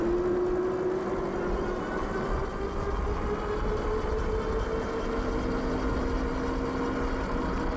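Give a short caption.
Super73 Z Miami electric bike's hub motor whining under throttle.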